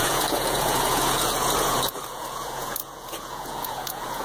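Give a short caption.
A fire engine's engine running, with the broad scraping rustle of fire hose being pulled off the truck and dragged over asphalt and concrete.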